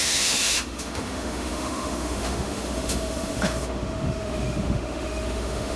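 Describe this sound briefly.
Polyurea spray gun hissing as it sprays the hull.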